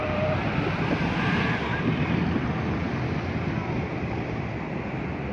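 Off-road jeep ploughing through a shallow muddy river: a dense rush of splashing water with engine noise and wind on the microphone, easing off a little over the last couple of seconds.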